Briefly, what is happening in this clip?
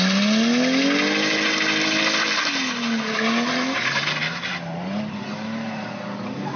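BMW E30 drifting: the engine is held at high revs, its note rising, holding and dipping with the throttle, while the rear tyres squeal and skid on the tarmac.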